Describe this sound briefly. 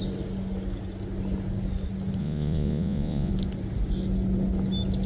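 Songbirds singing outdoors.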